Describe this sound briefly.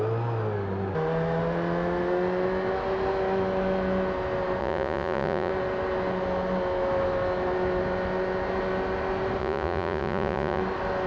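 Motorcycle engine on the move.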